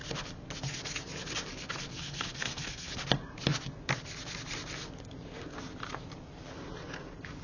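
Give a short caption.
Hands rubbing thick patterned paper flat against a cutting mat, making a fast run of faint brushing strokes as the freshly glued sheet is smoothed down.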